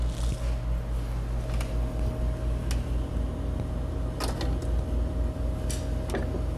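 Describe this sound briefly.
Steady low hum of an ice maker running, with scattered light clicks and knocks as things are handled under the bar.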